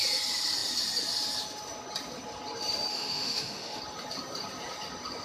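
Aluminium rod breakdown wire drawing machine running, its spooler winding drawn wire onto a reel, with a steady high metallic whine. A loud hiss comes in sharply just after the start and stops suddenly about one and a half seconds in.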